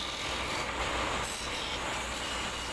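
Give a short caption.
A wooden disc turning on a wood lathe while a hand chisel scrapes and shaves it into a chakla rolling board: a continuous rasping hiss of cutting wood that swells and eases, over a low machine hum.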